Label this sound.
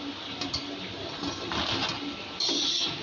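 skimmer and wok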